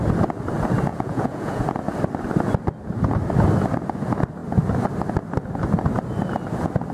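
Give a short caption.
Fireworks display.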